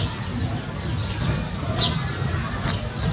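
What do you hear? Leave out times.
Outdoor ambience.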